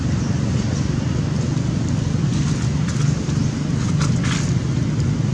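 A steady low rumble of background noise, with a few short faint clicks between about three and four and a half seconds in.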